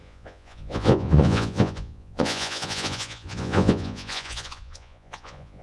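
Plastic snack wrappers crinkling and crackling as packets are handled, in bursts with the densest stretch in the middle, mixed with a few sharp clicks and knocks.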